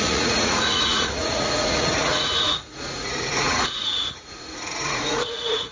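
CNC machining centre cutting new wheel-stud holes in a Perodua Kancil wheel hub, the tool rasping through the metal. The cutting noise builds and breaks off sharply several times, about every second or so, with a shrill tone coming and going.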